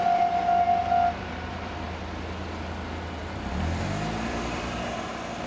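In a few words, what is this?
level crossing alarm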